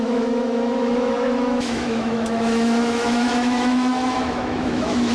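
Race car engines running at high revs on the circuit: a loud, steady, high-pitched drone that holds almost the same pitch, its tone shifting about one and a half seconds in as the mix of cars changes.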